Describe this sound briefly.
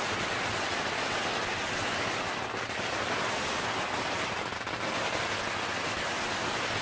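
Long strings of red paper firecrackers going off in one continuous rapid crackle, the bangs too close together to count, loud and unbroken throughout.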